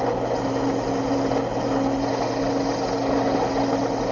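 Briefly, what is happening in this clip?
Drill press running with a solid carbide bit cutting into a hardened tool-steel hammer head: a steady motor hum and the grinding of the cut.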